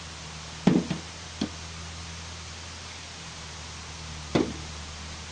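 Ford 5000 tractor engine running steadily under the load of a rotary tiller, heard as a low drone. Sharp knocks close to the microphone cut through it: a quick cluster about a second in, another soon after, and one more about four and a half seconds in.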